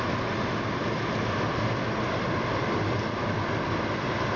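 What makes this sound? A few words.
ambient noise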